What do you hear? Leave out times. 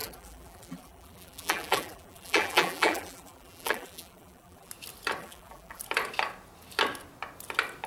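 Metal clinking and clattering of pliers handling the oily roller chain and sprockets in a wing harrow's chain case, in irregular clusters of sharp taps and rattles.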